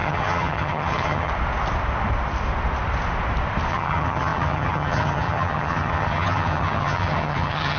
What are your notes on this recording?
With the wasted sound project, I am looking for sounds that are unheard of or considered as noise.